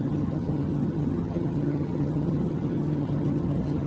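Steady low roar inside the cabin of a Boeing 737-700 during the climb: the CFM56-7B engines and the rush of air over the fuselage, even and unchanging.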